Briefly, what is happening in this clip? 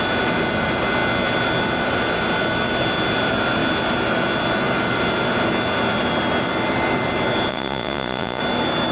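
Boeing 737-200's Pratt & Whitney JT8D turbofan engines running steadily.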